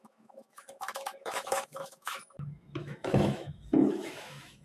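A paper camera box being opened and handled by hand: short rubbing and scraping of paper and cardboard, with two louder scrapes past the middle as the soft inner case is slid out.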